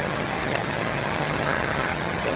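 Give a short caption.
Steady rushing background noise with a few faint sharp clicks.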